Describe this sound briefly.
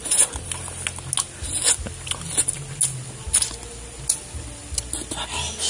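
Close-up eating sounds: grilled fish being chewed and pulled apart by hand, with scattered wet clicks and mouth smacks.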